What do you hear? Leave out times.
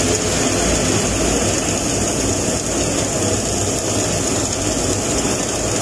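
Wire-feed arc welding overhead on a steel butt joint: the arc gives a steady hissing crackle.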